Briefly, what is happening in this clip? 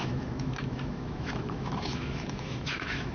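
Paper manuals and leaflets rustling and crinkling as they are handled and sorted, in scattered short crackles.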